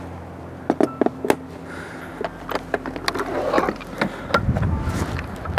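Handling noises as a wooden large-format field camera is mounted and set up on its tripod: a few sharp clicks and knocks about a second in, then lighter taps. Wind buffets the microphone in the second half.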